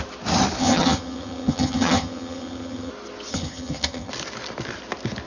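Sealed cardboard shipping box being cut and torn open by hand: three short ripping rasps in the first two seconds, then a few faint rustles and clicks.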